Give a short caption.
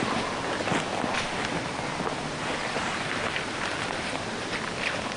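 Wooden hay rake scraping and rustling through freshly cut grass, with footsteps on the mown meadow and many small scattered crackles.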